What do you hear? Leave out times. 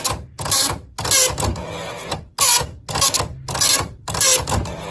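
Commodore 1526 (MPS-802) dot-matrix printer printing a graphics image line by line.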